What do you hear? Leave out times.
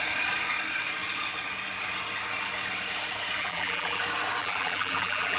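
Heavy excavator's diesel engine running with a steady low drone, heard from its cab.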